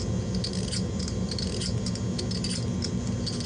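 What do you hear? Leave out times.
Irregular quick clicks, taps and light scrapes of hands working with kitchen utensils while preparing carrots, sped up to double speed, over a steady low hum.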